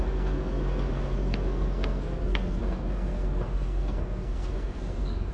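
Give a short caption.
A train running on the tracks alongside, a steady low rumble and hum.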